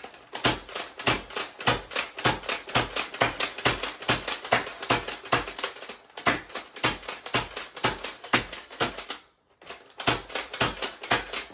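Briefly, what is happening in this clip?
Dart Zone Max Tomcat pump-action foam-dart blaster being slam-fired: the pump is worked with the trigger held, so each stroke sets off a shot and makes a sharp plastic clack.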